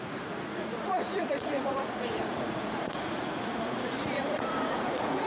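People's voices calling across the court, with three sharp slaps about a second and a half apart, the middle one loudest: hands striking a beach volleyball in play.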